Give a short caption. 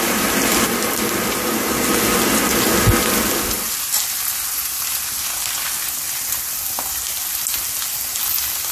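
A cabbage pancake sizzling in a frying pan.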